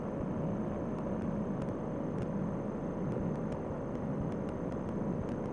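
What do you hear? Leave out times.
Fresh Breeze Monster paramotor's two-stroke engine and propeller running in flight, a steady, dull drone that holds one pitch.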